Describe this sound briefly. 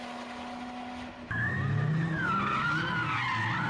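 Sports car engines at full throttle in a run of separate clips. First a car accelerates hard through the gears.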